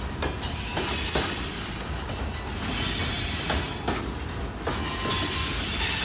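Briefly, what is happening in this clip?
Freight train cars rolling past at close range: a steady low rumble of steel wheels on rail with clicking over the rail joints.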